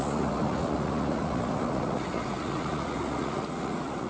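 Large diesel coach engines running as buses move off and drive past, a steady low rumble with road noise. A short hiss comes right at the start.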